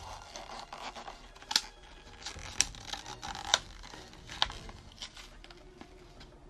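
Clear plastic blister being pried and peeled away from a cardboard toy backing card, crinkling, with four sharp cracks about a second apart in the middle.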